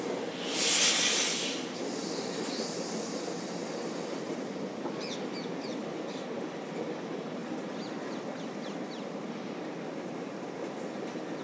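Indian express train's coaches running at speed: a steady rumble of wheels on the track, with a brief loud rushing hiss about half a second in. There are faint short wheel squeals around the middle.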